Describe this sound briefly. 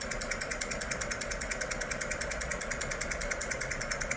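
A faint, steady hum with a fast, even pulse that holds unchanged throughout.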